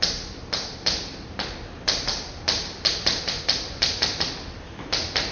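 Chalk tapping and clicking against a chalkboard while writing numbers: a string of sharp, irregular taps, coming most quickly in the middle.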